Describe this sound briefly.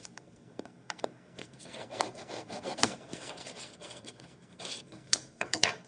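Cardboard tablet packaging being handled: a printed outer sleeve rubbing and scraping as it is worked off a plain brown cardboard inner box, in irregular swishes with small knocks and clicks.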